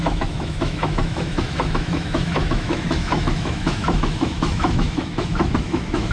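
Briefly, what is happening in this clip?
3/4-scale Case 65 hp steam traction engine running, a steady fast mechanical clatter over a low rumble.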